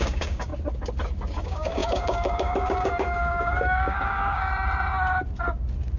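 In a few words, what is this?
rooster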